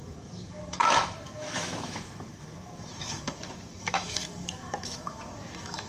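Dishes and cutlery clinking. A sharp, ringing clink about a second in is the loudest sound. Lighter clinks and taps follow around four seconds in, as a metal spoon scrapes sauce in a melamine bowl.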